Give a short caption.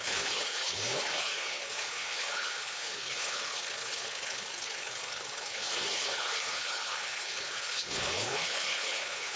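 2007 Honda Accord Type S i-VTEC four-cylinder engine being revved, free-revving.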